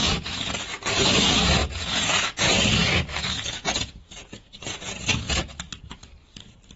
Sound effects > Human sounds and actions
The sound I heard whilst I was scraping ice from a car windscreen. I was wearing Roland in-ear microphones which gives a good stereo effect as I scrape from side to side. Zoom H1e with Roland in-ear microphones.
car, cold, frost, ice, safety, scraping, vehicle, vision, windscreen, windshield, winter